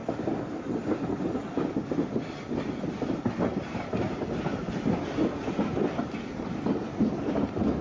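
Heritage railway carriages rolling along the track, their wheels clattering over rail joints in a steady, irregular run of clicks, heard from an open carriage window.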